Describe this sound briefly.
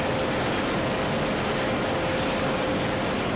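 Old cardboard-making machine running steadily.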